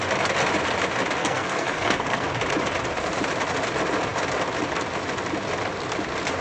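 Heavy rain pelting the car's roof and windshield, heard inside the cabin as a steady patter of countless drops.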